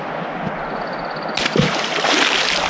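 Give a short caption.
Hooked carp splashing and sloshing the river water as it is fought to the bank and scooped into a landing net, over a steady wash of moving water. Scattered light clicks run through it.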